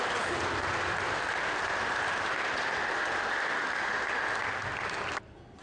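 Audience applauding, a dense patter of many hands clapping, which cuts off suddenly about five seconds in and leaves a much quieter background with faint voices.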